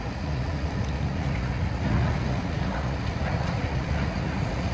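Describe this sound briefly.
Demolition excavators at work: diesel engines running, with scattered clanks and crashes of rubble and metal being pulled down.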